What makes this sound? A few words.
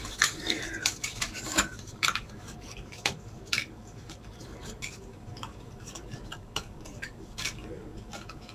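cardstock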